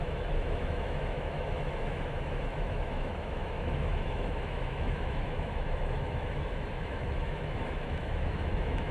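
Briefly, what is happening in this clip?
Passenger train running along the track, heard from inside the carriage.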